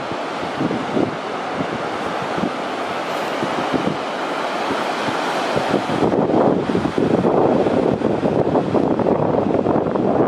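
Surf breaking on the beach, with wind buffeting the microphone: a steady rush that swells and eases, then cuts off abruptly near the end.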